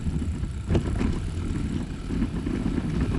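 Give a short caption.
Wind buffeting the microphone while on the move, a steady low rumble, with a few faint clicks.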